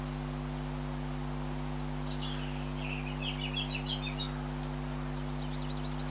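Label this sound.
bird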